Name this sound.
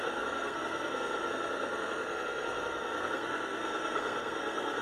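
RC truck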